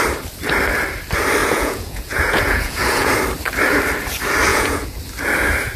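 A person breathing hard close to the microphone while climbing concrete steps, in and out in a steady rhythm of about one and a half breaths a second, with a few faint clicks.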